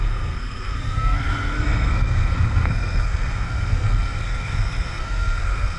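Wind rushing over the microphone of a Yamaha motorcycle on the move, with its engine running underneath; the engine's whine rises a little about half a second in. A single short click about two and a half seconds in.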